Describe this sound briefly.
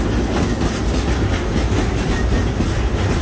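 Open-sided passenger coach of a narrow-gauge steam train rolling along the track: a steady rumble of the wheels on the rails, heard from inside the car.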